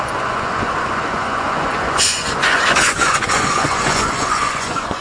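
Crash-test motorcycle going down and sliding on asphalt: a loud harsh scraping noise starts about two seconds in and lasts about a second and a half, over a steady rumble of vehicle and wind noise.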